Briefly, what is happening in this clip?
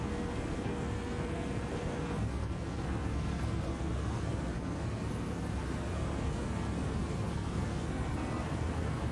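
Car ferry under way.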